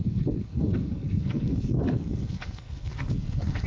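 Hoofbeats of a ridden horse on grass, thudding unevenly as it moves past close by.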